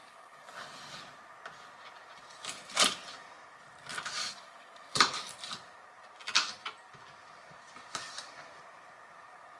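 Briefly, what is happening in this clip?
Chef's knife slicing a bell pepper on a plastic cutting board: short knocks of the blade hitting the board, about a dozen at an uneven pace, some in quick pairs.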